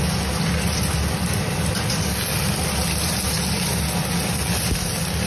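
A steady low machine hum, with one sharp knock about four and a half seconds in.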